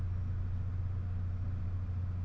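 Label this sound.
camera controls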